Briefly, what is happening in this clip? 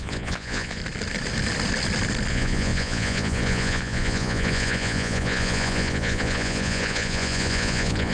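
Salomon S-Lab Skate cross-country skis running fast over packed snow: a steady scraping hiss with constant fine crackling, mixed with wind rushing over the microphone.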